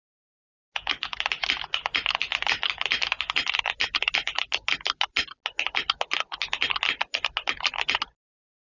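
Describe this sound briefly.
Fast typing on a Keychron Q1 aluminium 75% mechanical keyboard with Gateron Phantom Red linear switches, after foam and tape mods meant to cure its hollow, pingy sound. The keystrokes come in several runs of rapid clacks broken by short silent gaps.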